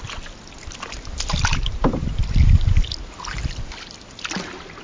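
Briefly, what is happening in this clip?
Canoe paddles dipping and pulling through calm lake water, with irregular drips and small splashes.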